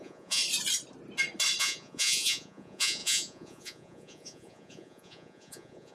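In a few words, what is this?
knife scraping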